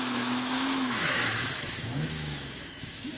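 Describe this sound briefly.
Super Stock pulling tractor's turbocharged diesel engine running at full power down the track, with a high turbo whistle over it. The engine pitch wavers up and down through the pull.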